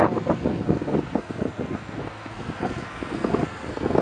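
Convoy of military pickup trucks driving past, engine and tyre noise, with wind buffeting the microphone in uneven gusts.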